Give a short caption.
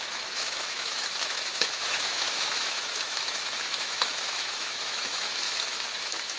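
Steady rain falling on a wet concrete patio and its puddles, with many small drop ticks and a few sharper single drop hits.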